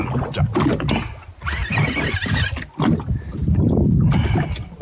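Wind and water noise on a small open boat at sea, coming in long rushing gusts.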